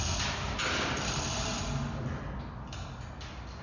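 Hand-pulled overhead chain hoist lifting an aluminum boat hull: the hand chain rattles through the hoist and the mechanism ratchets, loudest in the first two seconds, then thinning to scattered clicks.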